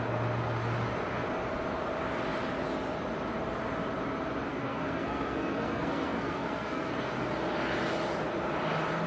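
Airbus A350-941's Rolls-Royce Trent XWB turbofan engines running: a steady jet rush with faint whining tones. A low hum underneath stops about half a second in.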